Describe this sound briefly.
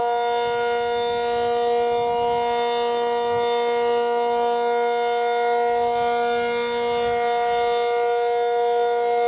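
ACA Cyclone 125 outdoor tornado warning siren sounding its steady alert signal.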